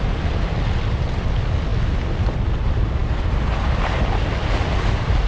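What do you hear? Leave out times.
Toyota FJ Cruiser's 4.0-litre V6 and tyres running on a dirt trail: a steady low rumble with a rushing hiss over it that swells several times.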